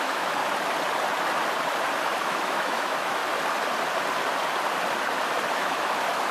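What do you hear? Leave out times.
Rocky mountain creek rushing and splashing over mossy boulders in small cascades, a steady, even rush of water.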